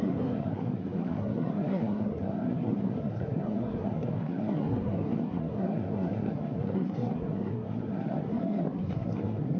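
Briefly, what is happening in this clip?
Road noise inside a moving vehicle's cab: a steady engine and tyre drone on an unpaved road.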